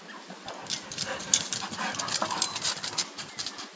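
Irish Wolfhounds playing: faint scuffling with a quick, irregular run of clicking taps that starts about a second in, with a few brief dog vocal sounds among them.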